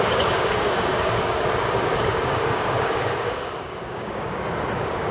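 Steady low outdoor rumble of background noise. It eases off about three and a half seconds in, then picks up again.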